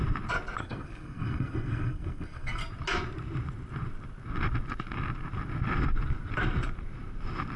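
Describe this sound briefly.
Aluminium chequer-plate loading ramps being slid out and set down on gravel: scraping and irregular metallic knocks.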